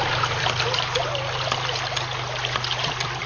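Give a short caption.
Hydraulic ram pump's waste valve snapping shut over and over, sharp clicks over the steady rush of creek water. Each snap is one pump cycle, driving a little water up the delivery pipe while the pump is primed and starts running on its own.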